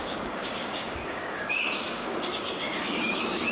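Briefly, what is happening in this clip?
Woodland birds chirping and singing, ending in a fast run of sharp, high repeated notes that grows louder.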